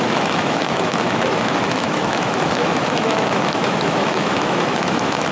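Whitewater of the Potomac River's Great Falls pouring over rock ledges: a steady, even rush of falling water.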